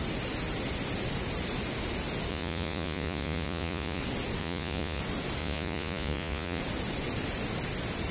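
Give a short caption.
Steady rushing of a waterfall and cascading water.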